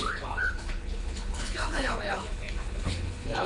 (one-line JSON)
{"title": "Siping Road, Shanghai - In the restaurant", "date": "2013-11-23 19:35:00", "description": "In the restaurant, Binaural recording, Zoom H6+ Soundman OKM II", "latitude": "31.30", "longitude": "121.51", "altitude": "6", "timezone": "Asia/Shanghai"}